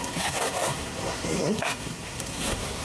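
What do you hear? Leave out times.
Knife cutting sausages on a chopping board: a few short sawing strokes and light taps of the blade on the board.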